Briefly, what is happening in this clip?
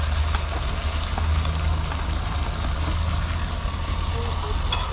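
Gammon steaks sizzling in a Trangia frying pan over its burner, under a steady low rumble.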